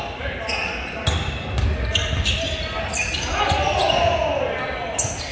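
Basketball game play in a gym: a ball bouncing on the hardwood court and sneakers squeaking, with repeated short sharp sounds and players' shouts echoing through the hall.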